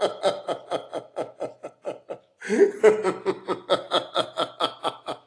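A man laughing in long rhythmic ha-ha-ha bouts, about five pulses a second. The laughter breaks off briefly, then a fresh bout starts about two and a half seconds in and tapers away near the end.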